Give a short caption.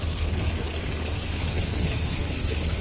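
Godavari river in flood, its fast, muddy water rushing steadily, with a low rumble under the hiss of the flow.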